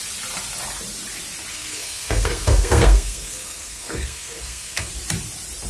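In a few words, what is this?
kettle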